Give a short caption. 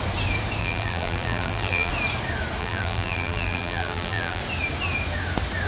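Birds chirping.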